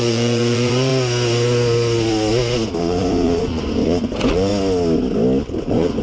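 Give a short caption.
Enduro dirt bike engine revving hard under load as it climbs out of a gully.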